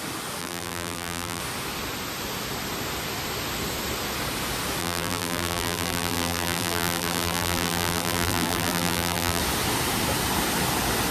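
Waterfall's steady rush of falling water, growing gradually louder.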